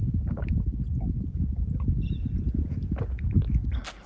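Wind buffeting the microphone: a steady, gusty low rumble.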